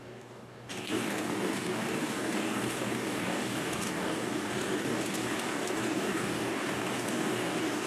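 A K'nex battery motor switched on about half a second in, running steadily and driving the plastic K'nex gear train with a continuous whirr and light scattered clicks.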